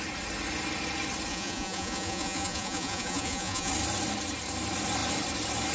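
Turbocharged 408 cubic-inch LS V8 idling steadily, a little louder from about three and a half seconds in.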